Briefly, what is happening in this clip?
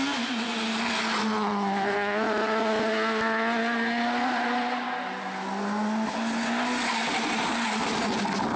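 Hillclimb racing cars, among them a BMW E30 and a Renault Laguna, accelerating hard one after another through a tight bend, engines revving up and dropping back at each gear change, with tyre squeal.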